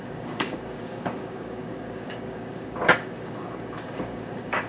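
A cardboard shipping box being handled and cut open: a few sharp clicks and knocks, the loudest about two and a half seconds in, over a steady background hum.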